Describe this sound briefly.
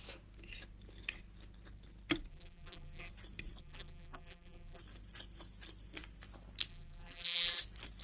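Close-up mukbang eating sounds of spicy instant ramen noodles.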